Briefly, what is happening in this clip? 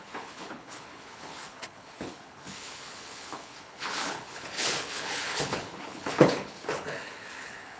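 Foam packing and cardboard being handled as packing pieces are pulled out of a box: irregular scrapes, rustles and squeaks of foam against cardboard, with a few sharp knocks.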